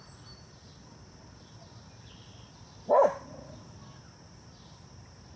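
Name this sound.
dog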